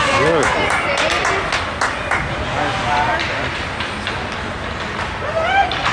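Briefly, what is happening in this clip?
Youth ice hockey in a rink.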